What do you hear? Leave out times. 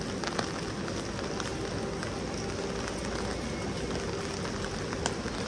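Rainy city street ambience: a steady wash of traffic and rain noise with a constant low hum under it, broken by a few sharp ticks.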